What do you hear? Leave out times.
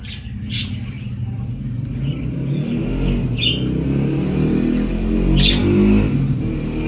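Indian ringneck parakeets giving a few brief, high chirps, about five in all.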